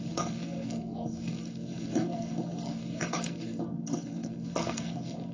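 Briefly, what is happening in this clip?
Hand mixing chopped fenugreek leaves and flour in a stainless steel bowl, kneading in water for pakora batter: a soft, wet rustling stir with about six sharp clinks against the metal bowl. A steady low hum runs underneath.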